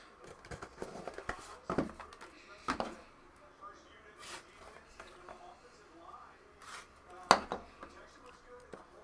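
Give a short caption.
Cardboard trading-card boxes handled by hand: scattered knocks, taps and rustles as inner boxes are pulled out and set down on a tabletop mat.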